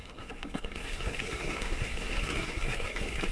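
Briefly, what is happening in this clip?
Mountain bike ridden over a rough trail: a low wind-and-tyre rumble with frequent rattles and knocks, and a steady high drone that comes and goes.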